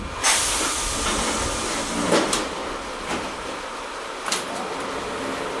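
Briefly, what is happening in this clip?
Keihan 6000 series train's air-operated side doors closing.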